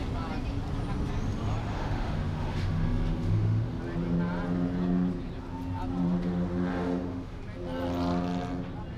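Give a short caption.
Voices of people talking, not clear enough to be transcribed, over the steady engine noise of passing road traffic.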